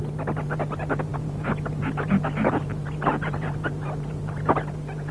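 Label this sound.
clicking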